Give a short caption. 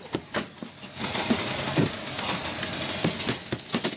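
Irregular sharp knocks and clanks, metal on metal, from work on steel slab shuttering plates and rebar, spread unevenly with short clusters of strikes.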